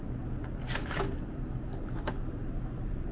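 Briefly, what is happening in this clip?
Self-serve coffee dispenser: a few sharp clicks as its buttons are pressed.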